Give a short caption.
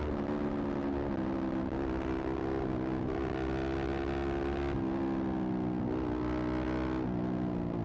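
Yamaha MT15's single-cylinder engine through an aftermarket Akrapovic exhaust, running steadily under load at cruising speed in fourth gear, its pitch dipping and rising a little with the throttle.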